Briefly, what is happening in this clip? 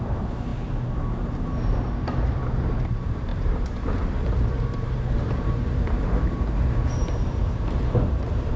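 Subway station escalator running during a long ride down: a steady low rumble and hum.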